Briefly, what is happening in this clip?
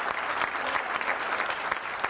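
Crowd applauding.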